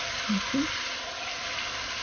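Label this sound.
frying food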